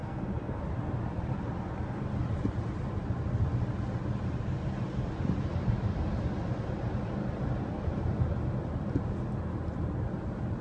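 Steady low drone of road and engine noise inside the cabin of a moving car.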